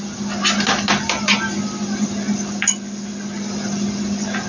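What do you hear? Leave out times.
A utensil clicking and scraping against a nonstick skillet and a plate as fried potatoes are scooped out.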